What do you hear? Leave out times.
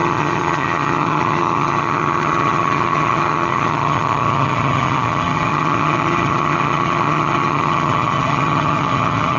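Suzuki Belang R150 (Raider R150) single-cylinder four-stroke engine running at a steady cruise, heard on board from the rider's chest. The engine note rises and eases a little several times with the throttle. Low wind rumble sits on the microphone.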